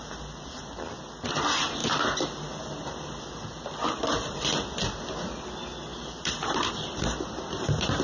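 Handling noise of a vinyl record and its cardboard box: a rustle about one and a half seconds in, then a string of light taps and knocks as the disc is set into the box and the lid is brought down.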